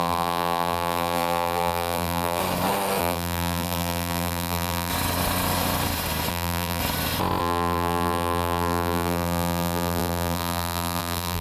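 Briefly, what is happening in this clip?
A pocket bike's small petrol engine running under way. Its pitch shifts with the throttle a few times.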